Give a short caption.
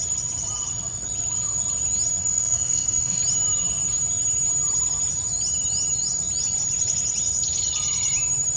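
A steady, high-pitched insect drone.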